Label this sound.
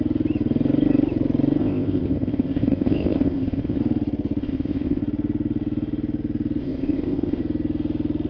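motorcycle engine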